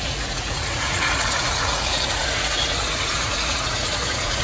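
Browned beef and peppers sizzling in a hot frying pan as diced tomatoes are tipped in from a plate. The steady sizzle grows a little louder about a second in.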